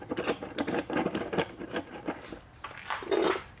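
Metal frame tubes being screwed together and handled by gloved hands: a run of light, irregular clicks and small rattles that thins out after about two seconds.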